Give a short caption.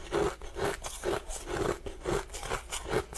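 Brittle amber sugar-candy sheets ('honey ice') being bitten and chewed: a dense, continuous run of quick crunches and crackles.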